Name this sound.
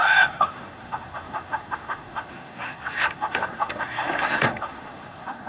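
chicken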